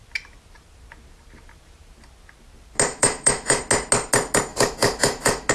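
Small hammer tapping on a Suzuki GS550 BS32 carburetor to free a stuck float pivot pin: a few faint clicks, then about halfway in a quick, even run of about a dozen sharp metallic taps, each ringing briefly.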